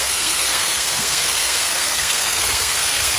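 Rain falling on the surface of a swimming pool: a steady, even hiss.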